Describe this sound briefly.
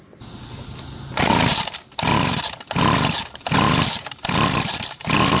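Homelite two-stroke string trimmer being pull-started.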